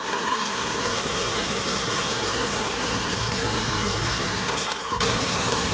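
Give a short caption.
Vertical metal-cutting bandsaw running steadily while a metal plate is fed into its blade and cut along layout lines, with a steady hum and a hiss from the blade in the cut.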